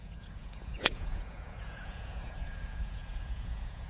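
Golf iron striking a ball once on a three-quarter practice swing: a single sharp click about a second in, over a low steady rumble.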